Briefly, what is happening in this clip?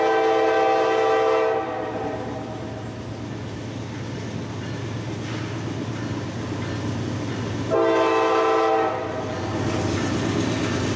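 Norfolk Southern GE D9-40CW diesel locomotive's air horn sounding the grade-crossing signal as the train approaches.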